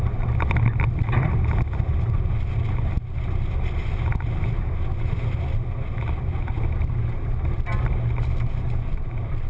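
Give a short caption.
1995 Jeep Wrangler YJ driving along a rough dirt trail: a steady low engine and drivetrain rumble, muffled by a GoPro's waterproof housing.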